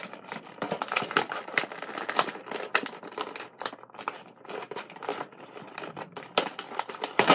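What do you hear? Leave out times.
Cardboard packaging being torn open and handled, a steady run of crinkling and irregular rips and snaps.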